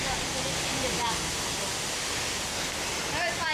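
Steady, even hiss of outdoor background noise, with a faint voice briefly about half a second in and again near the end.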